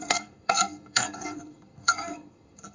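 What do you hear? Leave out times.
Metal pots and kitchen utensils knocking together.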